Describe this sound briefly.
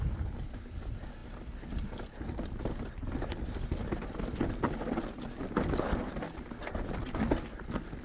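Downhill mountain bike riding a rough dirt trail: a steady rush of tyre and wind noise with frequent knocks and rattles from the bike over bumps and roots.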